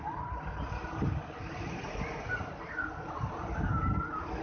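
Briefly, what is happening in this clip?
Outdoor city ambience.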